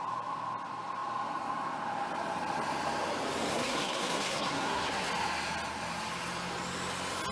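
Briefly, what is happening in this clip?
Cars driving past on a rain-soaked road, their tyres hissing through the water over a steady background of rain.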